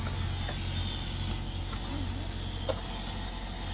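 Steady low hum of a semi-truck's engine running, heard from inside the cab, with a few faint clicks.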